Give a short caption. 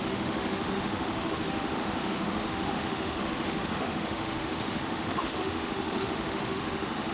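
Steady mechanical hum and hiss of shop machinery running, with light water sloshing as a mounted tire is turned in a water tank for a leak check.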